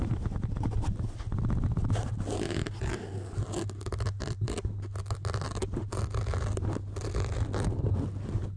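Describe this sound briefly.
Black foam rubbed and scratched against a microphone's mesh grille, close to the mic: a steady run of scraping and crackling over a low handling rumble.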